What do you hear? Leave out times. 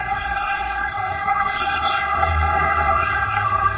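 Two-tone emergency vehicle sirens alternating between two pitches, growing steadily louder as they approach.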